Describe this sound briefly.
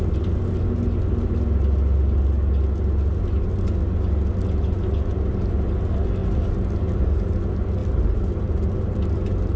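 Steady low rumble of a moving road vehicle's engine and road noise while driving.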